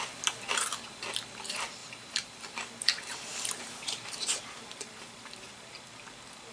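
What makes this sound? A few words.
chewing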